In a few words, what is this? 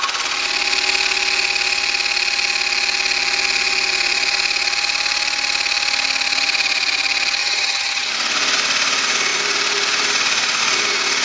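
wire wheel brush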